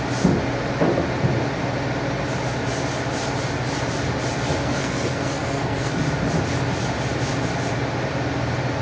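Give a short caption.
Steady machine hum and hiss throughout, with a few soft knocks and scrapes from a butcher's knife cutting along the ribs of a pig carcass.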